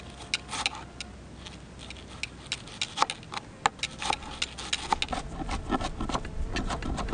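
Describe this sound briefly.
Knife chopping red onion and green chillies on a plastic cutting board: quick runs of sharp taps as the blade strikes the board.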